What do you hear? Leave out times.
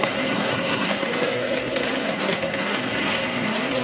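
Power tools machining a wooden viola plate.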